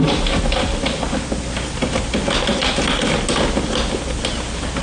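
Irregular small clicks and taps of a screw and nut being handled and threaded finger-tight through a metal back plate on a Harley Tour-Pak, thickest around the middle.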